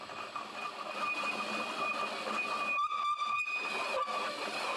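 Cordless drill spinning an outside chamfer tool on the end of a 3-inch aluminum pipe, the cutter chamfering the pipe's edge with a steady high-pitched whine and hiss. The sound breaks off briefly two or three times a little past halfway, then carries on.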